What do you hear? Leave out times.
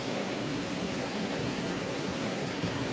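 Steady rush of running water in a creek.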